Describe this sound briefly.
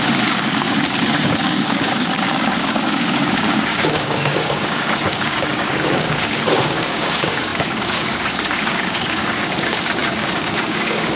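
Chicken deep-frying in oil in a large cauldron: a steady sizzle full of fine crackles.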